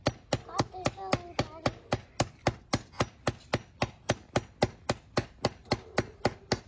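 Rubber mallet beating steadily on the steel head of a claw hammer, driving the hammer into hard-packed dirt to make a pilot hole. The sharp knocks come at nearly four a second and stop shortly before the end.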